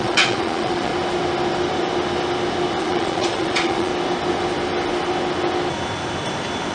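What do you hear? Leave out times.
Cinemeccanica Victoria 35mm film projector running, with the steady whir and hum of its mechanism and fans.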